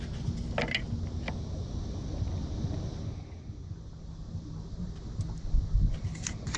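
Light handling clicks and taps from a plastic bait cup and its lid on a boat's bait tray: a couple of sharp clicks a little over half a second in, and a quick run of small clicks near the end. Under them runs a low, steady rumble.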